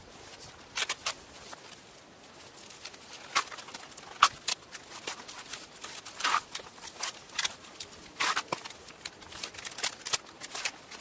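Irregular crunching clicks and scrapes of steps in snow, a few close together at a time, louder in the second half.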